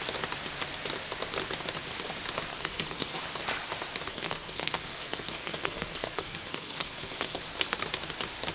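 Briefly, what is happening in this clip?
Steady rain falling on trees and surfaces.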